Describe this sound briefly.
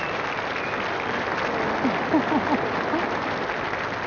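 Large audience applauding steadily.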